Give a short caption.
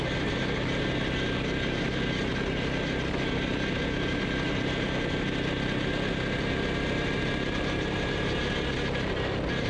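ATV quad bike engine running at a steady cruising pace along a gravel track, with a steady rushing noise beneath it.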